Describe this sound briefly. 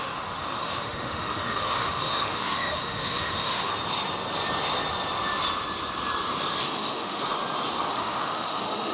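Twin-engine jet airliner's engines running as it flies low on final approach and flares to land.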